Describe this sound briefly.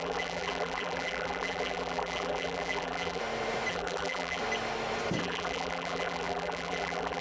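Monoprice 3D printer's control box giving a quick run of short, high beeps as its dial is turned through the menu, over the steady hum of the printer's fan.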